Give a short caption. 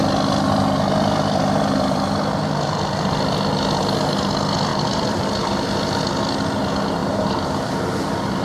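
Steady low drone of a passing ship's diesel engine.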